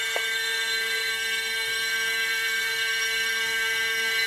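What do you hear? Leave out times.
Steady electrical hum made of several fixed pitches, unchanging in level.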